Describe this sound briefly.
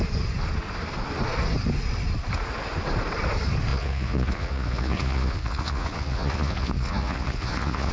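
Wind rushing over a helmet-mounted microphone as a hardtail mountain bike descends a dirt forest trail at speed. Tyres run over dirt and roots, with frequent short knocks and rattles from the bike throughout.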